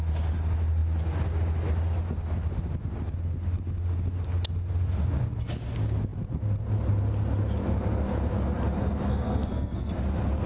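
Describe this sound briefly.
Diesel engines of a freight train running with a steady low rumble.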